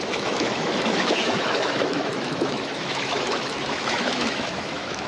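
Small waves washing and splashing against the jetty's rocks: a steady watery rush.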